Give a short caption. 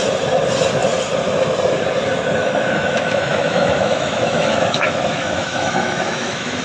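Heavy-duty waste-oil burner with a 9-inch chamber burning at a full blue flame: a steady rushing of fan-blown air and flame. One sharp click sounds late on.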